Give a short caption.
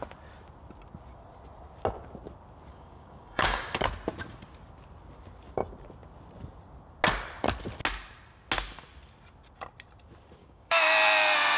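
Axe splitting logs on a chopping block.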